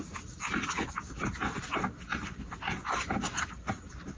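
A utensil scraping and tapping against a baking dish as a cut square of no-bake cake is pried loose. It comes as a quiet run of short, irregular clicks and scrapes, a few a second.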